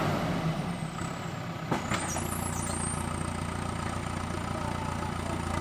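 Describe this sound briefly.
JCB backhoe loader's diesel engine running steadily while the machine works.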